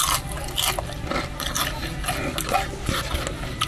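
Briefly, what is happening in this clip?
A man chewing a barbecue chicken sandwich close to the microphone, with irregular sharp clicks from his mouth.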